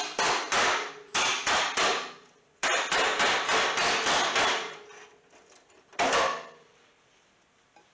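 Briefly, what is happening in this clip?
Repeated bursts of hammering on the sheet steel of a car's radiator support while its spot-welded seams are split.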